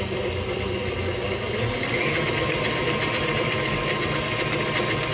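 Electric stand mixer running steadily, its beater creaming butter, sugar, egg and vanilla. About one and a half seconds in, a rapid fine ticking joins the motor hum.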